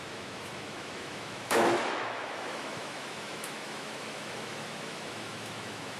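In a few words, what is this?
revolver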